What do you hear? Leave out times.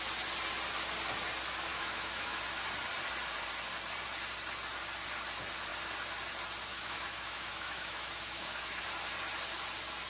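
Load of crushed stone sliding out of a tipping dump truck's raised bed onto the ground: a steady rushing hiss that slowly grows quieter as the load runs out, with the truck's engine running steadily underneath.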